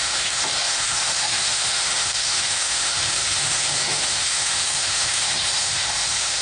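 Onion and capsicum pieces sizzling in hot oil in a wok, stirred with a wooden spatula, with a couple of light spatula scrapes against the pan.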